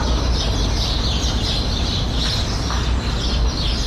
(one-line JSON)
{"title": "São Félix, Bahia, Brazil - Pássaros no café", "date": "2014-03-15 05:21:00", "description": "Praça do terminal rodoviária de São Félix com os primeiros sons do dia. Saí de casa de pijama pra realizar esta atividade.\nGravado com o gravador Tascam D40\npor Ulisses Arthur\nAtividade da disciplina de Sonorização, ministrada pela professora Marina Mapurunga, do curso de cinema e audiovisual da Universidade Federal do Recôncavo da Bahia (UFRB).", "latitude": "-12.61", "longitude": "-38.97", "altitude": "9", "timezone": "America/Bahia"}